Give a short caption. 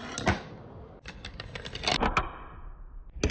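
Fingerboard being popped, flipped and landed on a desktop ledge and table: many irregular sharp clacks and taps of the small deck and trucks striking the surface, with the wheels rolling between them.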